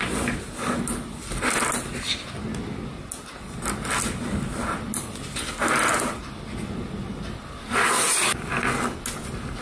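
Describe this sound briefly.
Small neodymium magnetic balls clicking and snapping together as they are joined into rows, irregular sharp clicks with a few short rattling runs where several balls clatter at once.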